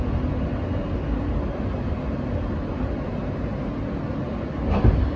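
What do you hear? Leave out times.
Inside a moving subway car: steady rumble of wheels on rails and running gear, easing down as the train slows for a station.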